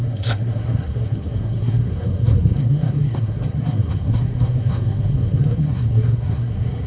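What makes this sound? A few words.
brush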